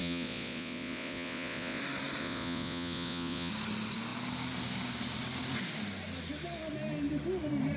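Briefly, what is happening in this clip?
Superstock pulling tractor's engine running flat out down the track under load, with a loud high whistle over the engine note that rises late in the run.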